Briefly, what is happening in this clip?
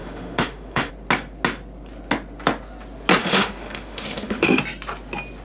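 Small shoemaker's hammer tapping tacks through a leather insole into a shoe last.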